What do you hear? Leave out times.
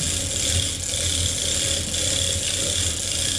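Manual chain hoist being hauled to lift the front of a snowmobile.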